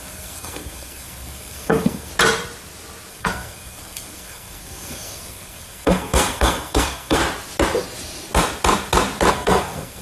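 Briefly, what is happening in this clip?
A glued mahogany frame-and-panel being assembled and clamped with bar clamps: a few knocks of wood and clamp parts.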